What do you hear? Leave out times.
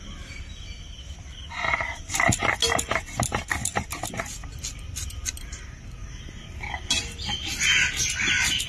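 Crisp cutting strokes of a red onion being sliced on a boti, a fixed curved floor blade, in two spells.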